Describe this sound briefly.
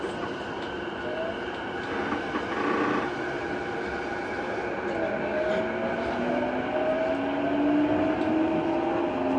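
Running sound inside a JR East E233-2000 series motor car pulling away.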